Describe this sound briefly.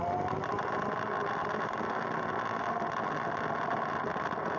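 ATV engine running under way, with a steady note that wavers in pitch.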